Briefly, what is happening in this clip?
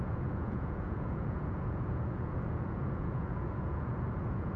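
Steady cabin roar of an Embraer ERJ-145 in flight, its two Rolls-Royce AE3007 turbofans and the airflow heard from a window seat, with a faint steady hum on top.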